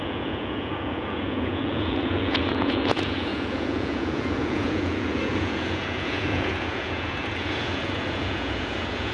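Steady road and tyre noise inside a moving car's cabin on a wet highway, with a low rumble under it. A couple of short clicks come about two and a half seconds in.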